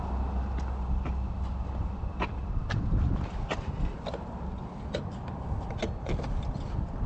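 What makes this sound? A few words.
wind noise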